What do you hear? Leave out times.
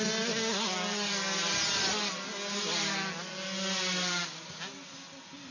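Two-stroke 125cc underbone racing motorcycles running at high revs as they pass, their engines rising and falling in pitch through throttle changes and gear shifts.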